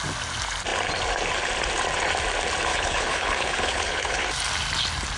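Banga Mary fish frying in hot oil in a pot: a steady sizzle with small crackling pops, louder from about half a second in.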